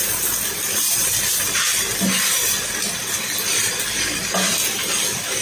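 Wooden spatula stirring and scraping fried rice in a coated frying pan: soft scraping strokes every second or so, with one sharper knock of the spatula on the pan almost four and a half seconds in.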